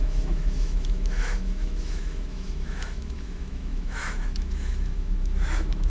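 A person breathing hard: four sharp breaths about a second and a half apart, over a low steady hum.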